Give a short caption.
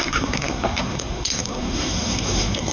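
Close-up chewing and mouth sounds of someone eating khinkal, soft boiled dough with minced meat, with frequent small sharp clicks and smacks from the mouth.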